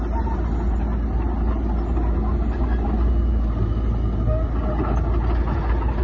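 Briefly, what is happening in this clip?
Heavy diesel earthmoving machinery running steadily under load, a dense, continuous engine and mechanical noise with a strong deep rumble.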